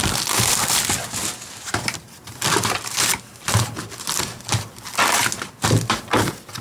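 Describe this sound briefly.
Foil wrappers of Topps Chrome trading-card packs crinkling and tearing as the packs are handled and ripped open, in irregular bursts.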